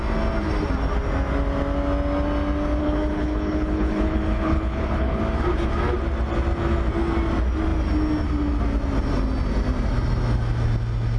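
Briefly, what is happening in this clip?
BMW E30 rally car's engine at full throttle from inside the stripped cabin: the engine note climbs through the gears.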